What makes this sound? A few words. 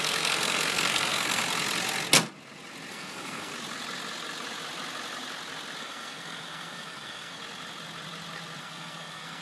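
diesel engine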